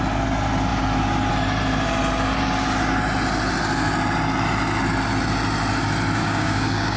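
Tractor's diesel engine running steadily as it pulls a laser-guided land leveler across the field, a continuous hum of several low tones.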